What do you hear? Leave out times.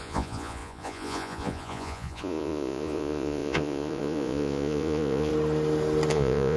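Wind and water rushing past a moving boat.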